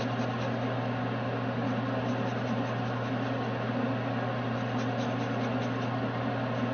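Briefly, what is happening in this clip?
Garlic cloves rasped on a small metal hand grater in four runs of quick strokes, over a steady low hum.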